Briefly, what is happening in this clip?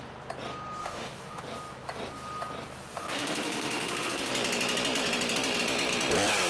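Stihl MS 362 C-M two-stroke chainsaw being pull-started from the M-Tronic starting position. Small clicks of the starter cord come first.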